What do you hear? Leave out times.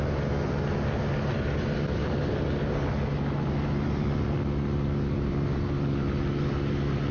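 Motorcycle engine at high, nearly steady revs, recorded by an onboard camera riding at speed on a road, with wind and road noise over it.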